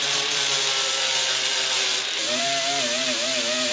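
Angle grinder with a flap disc grinding down tack welds on a steel car fender, running at a steady pitch. About two seconds in it switches abruptly to a small flat air sander, whose pitch wobbles up and down as it works the panel.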